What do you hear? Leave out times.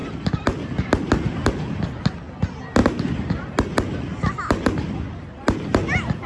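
Fireworks display: an irregular, rapid string of sharp bangs and crackles over a low rumble.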